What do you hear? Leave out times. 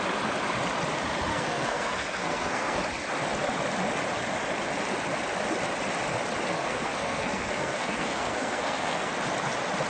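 Shallow rocky creek running over stones in a steady rush of water.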